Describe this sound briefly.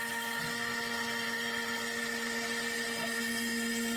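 Spindle of a NymoLabs NBX-5040 desktop CNC router running at about 12,000 rpm, an end mill cutting a pocket in MDF, with a steady high whine.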